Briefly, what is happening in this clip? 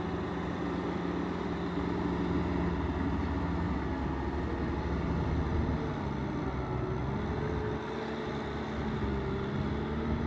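Kubota M6040SU tractor's diesel engine running under load as it pulls a rotary tiller through deep mud, its pitch rising and falling with the load.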